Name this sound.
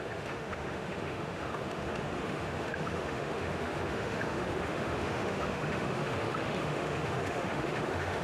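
stream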